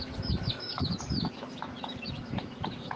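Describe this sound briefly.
Newly hatched chicks peeping constantly in quick, high cheeps.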